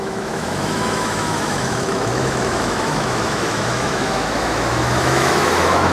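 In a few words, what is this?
road traffic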